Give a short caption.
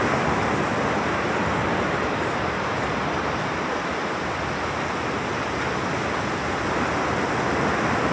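Ocean surf breaking on the beach.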